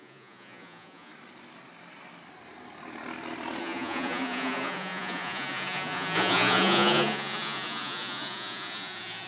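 Case IH Puma 180 tractor's six-cylinder turbo diesel, exhaust straight-piped off the turbo, driving up and past close by. The sound builds from about two and a half seconds in, is loudest for about a second just past the middle, then falls away as the tractor moves off.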